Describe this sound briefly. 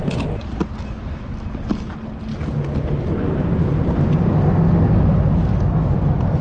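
Steady rumble of car traffic crossing the bridge overhead.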